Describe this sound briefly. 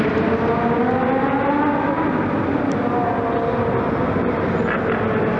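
Several racing kart engines running at once, their pitches rising and falling.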